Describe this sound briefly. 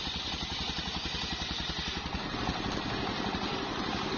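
A stationary single-cylinder diesel engine runs steadily, belt-driving an 85 cm circular saw blade as it rips sengon boards. A high blade whine and the rasp of the cut sit over the engine's drone.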